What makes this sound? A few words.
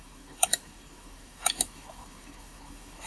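computer mouse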